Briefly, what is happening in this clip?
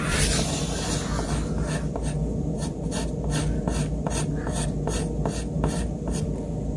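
Graphite pencil scratching on paper in quick, repeated short strokes as a drawing is outlined and shaded. It is faint, with a steady low hum underneath.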